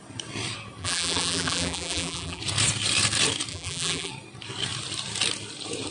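A cat eating homemade wet food: faint, irregular chewing and mouth noises in soft bursts about a second apart.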